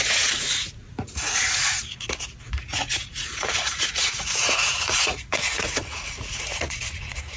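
Sheets and strips of paper being handled close to the microphone: rubbing and sliding against each other and the tabletop, with irregular rustles and small sharp ticks and taps.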